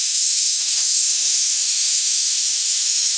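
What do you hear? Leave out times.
Gas brazing torch flame hissing steadily while heating a steel joint up to temperature for silver soldering.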